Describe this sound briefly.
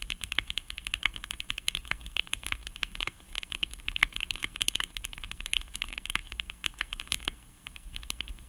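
Fast, continuous typing on a TKC Portico mechanical keyboard with lubed and filmed Everglide Water King linear switches and ePBT keycaps, built without silicone dampening in the case.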